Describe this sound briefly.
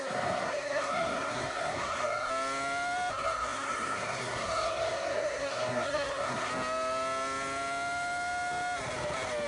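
Onboard sound of a 2004 Jordan Formula 1 car's Ford Cosworth V10 at racing speed, its pitch climbing through the gears on the straights and dropping away under braking for corners.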